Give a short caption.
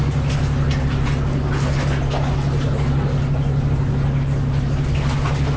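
A loud, steady low mechanical hum, like an engine running at constant speed, with no change in pitch or level.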